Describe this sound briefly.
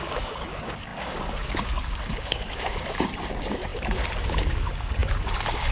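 Water splashing and sloshing as a small hooked sea trout thrashes at the surface in the shallows, with wind rumbling on the microphone.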